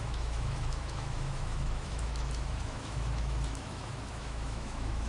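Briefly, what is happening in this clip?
Steady rain: an even hiss with scattered drop ticks over a low rumble.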